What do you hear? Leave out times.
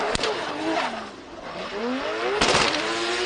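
Race car engine revving up and down again and again, its pitch rising and falling.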